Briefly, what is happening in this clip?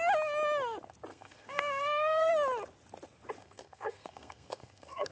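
Newborn puppies crying.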